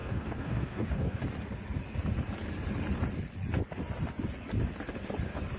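Wind buffeting the camera microphone and mountain bike tyres rolling fast over a dirt trail, with irregular rattles and knocks from the bike over the bumps and one sharper knock about three and a half seconds in.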